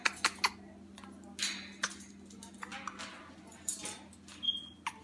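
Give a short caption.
Congo African grey parrot climbing about its metal cage, its beak and claws clicking and clinking on the bars in scattered knocks.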